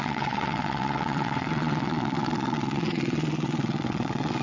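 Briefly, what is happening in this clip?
Diesel farm tractors labouring under heavy sugarcane trolley loads, their engines running steadily with a slowly changing pitch.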